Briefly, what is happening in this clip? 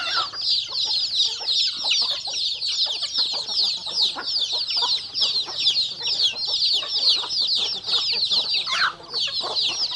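A flock of chickens with many chicks and ducklings: a dense chorus of high, rapid peeping, with hens clucking underneath.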